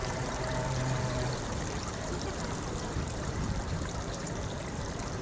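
Water trickling and running steadily in a thin sheet over paving stones into drain grates of a flat, ground-level fountain. A short low hum comes in about half a second in.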